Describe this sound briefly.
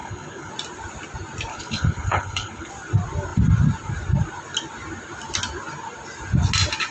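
Handling noise from a small plastic hanging-scale case being worked open by hand: irregular low knocks and bumps, with a few sharp plastic clicks.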